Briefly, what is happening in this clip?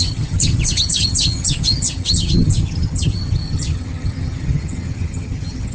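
Small songbirds chirping and singing in repeated short calls and trills.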